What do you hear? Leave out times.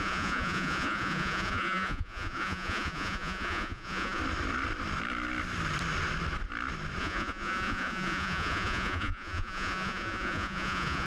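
Motocross dirt bike engine heard from on the bike, revving up and dropping back over and over as the rider works the throttle and gears around the track.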